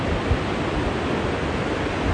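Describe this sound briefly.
Steady rushing of river water pouring over a long, low weir.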